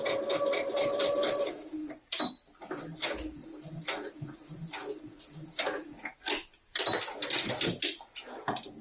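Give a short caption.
Domestic electric sewing machine stitching a seam.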